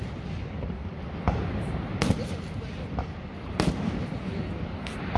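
Aerial fireworks shells bursting overhead: a series of sharp booms, about five in a few seconds, with a steady low rumble between them.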